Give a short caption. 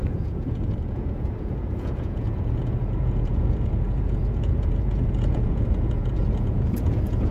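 Cab interior of a Scania G420 truck on the move over a gravel road: the six-cylinder diesel engine's steady drone under the rumble of tyres on gravel, with occasional clicks and rattles.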